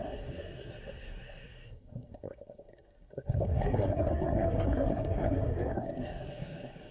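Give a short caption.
Scuba diver breathing through a regulator underwater.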